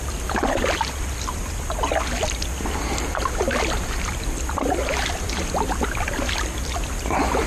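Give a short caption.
Kayak paddle strokes in calm water.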